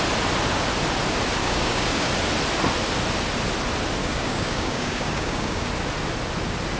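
Steady, even outdoor background hiss with no distinct source, and one faint click about two and a half seconds in.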